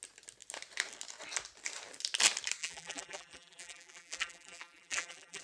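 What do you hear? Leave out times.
Foil ration pouch of crispbread being crinkled and torn open by hand.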